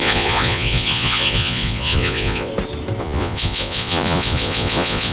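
Water running into a hammered copper pot, then a gas hob's spark igniter clicking rapidly, about eight clicks a second for nearly two seconds, until the burner lights.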